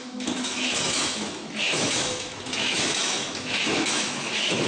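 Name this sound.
hand truck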